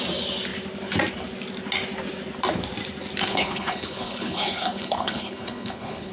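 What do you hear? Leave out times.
Hand-eating on a steel plate: fingers mixing and scooping rice and mushroom-pea curry, with scattered light clicks and scrapes against the metal plate and chewing between them. A faint steady low hum sits underneath.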